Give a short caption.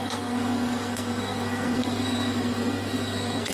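Electric welding set humming, with sharp clicks and knocks of parts and clamps being handled. After a few abrupt changes, a steady hissing buzz of the welding arc takes over.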